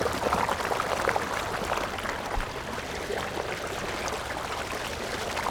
north of Nablus, creek
creek coming down the hill to a parking spot. project trans4m Orchestra